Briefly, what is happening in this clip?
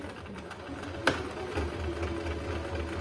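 Singer domestic sewing machine stitching through layers of coat fabric.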